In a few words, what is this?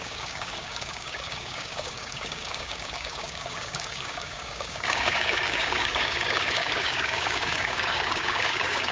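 spring water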